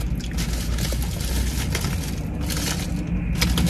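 Foil sandwich wrapper crinkling as it is peeled back from a burger.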